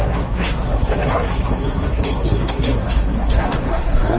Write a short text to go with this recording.
This recording was captured with a Sony PCM-D100 at the city marketplace on a Friday when the usual market trade was taking place.